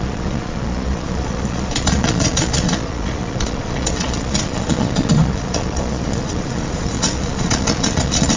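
Runs of rapid, irregular clicking and rustling over a steady hum, starting about one and a half seconds in and densest near the end. It comes from a man's Parkinson's tremor coming back once his deep brain stimulator is switched off, shaking his body and clothing, heard played back over a lecture room's speakers.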